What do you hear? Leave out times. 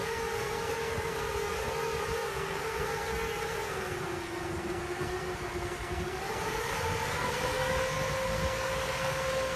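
Tractor-mounted C&N bug vacuum and its tractor running: a steady whine over a low engine rumble.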